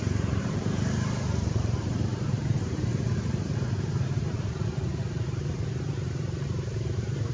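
Steady low drone of an engine running, with a constant hiss over it and no break or change in pitch.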